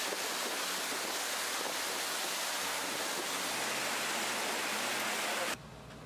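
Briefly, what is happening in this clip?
Loud, steady rush of wind on the microphone and churning water from the wake of a charter boat running at speed across open water.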